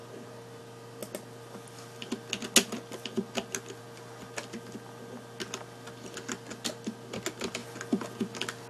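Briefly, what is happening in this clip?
Irregular faint clicks and taps in quick clusters over a steady low hum.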